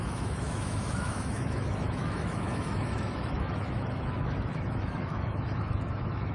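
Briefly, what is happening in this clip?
Steady low rumble of a car running, mixed with wind noise on the microphone.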